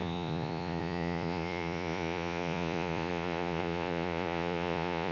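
Allison T56 turboprop engines of a ski-equipped Lockheed LC-130 Hercules starting up: turbine whines rise steadily in pitch over several seconds above a steady low drone.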